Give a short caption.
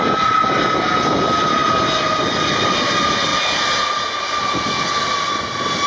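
Boeing B-52H's eight turbofan engines whining at low power during its landing rollout, over a rumble of jet noise.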